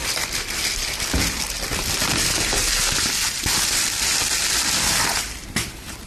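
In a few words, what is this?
plastic wrapping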